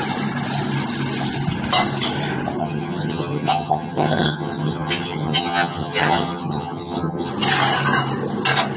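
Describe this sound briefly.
Metal spatula stirring a thick curry in a metal kadai, scraping and clinking against the pan's sides and bottom in irregular strokes, over a steady low hum.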